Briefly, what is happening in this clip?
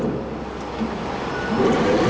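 Lifeboat davit winch running on a test bed during an overload brake test.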